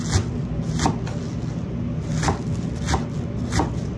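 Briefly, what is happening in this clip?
Knife chopping green onion tops on a wooden cutting board.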